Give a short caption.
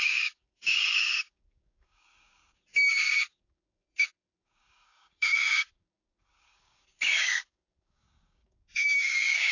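Weasel calling.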